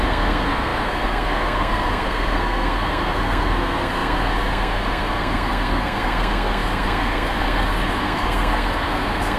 Dresden Hauptbahnhof: Germany - waiting for IC from Prague
station ambience from elevated track 17, IC/ICE trains arrive and depart here. my train is 45min late.